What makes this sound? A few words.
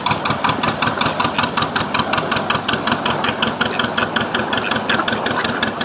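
boat engine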